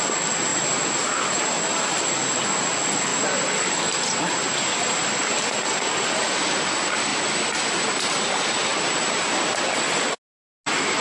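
Outdoor insect chorus: one steady high-pitched whine over an even hiss, with scattered faint clicks. Near the end the sound drops out completely for under half a second.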